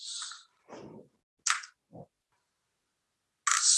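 Scissors snipping through a wooden toothpick: a few short, crisp cutting sounds mixed with soft knocks as the blades and pieces are handled. A louder hissy breath comes near the end.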